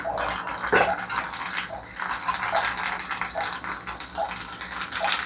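Pani puri discs deep-frying in hot oil, sizzling and crackling steadily while a wire spider skimmer presses them under so they puff up. A louder click comes about half a second in.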